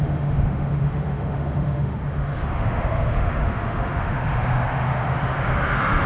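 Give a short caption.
Aircraft engines running.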